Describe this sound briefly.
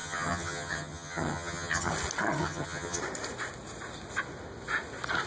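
A Wheaten / wire fox terrier mix growling in short, irregular bursts while tugging on a stuffed toy.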